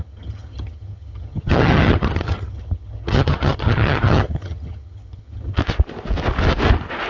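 Footsteps and rustling through forest undergrowth, coming in several irregular noisy bursts; the loudest is about two seconds in.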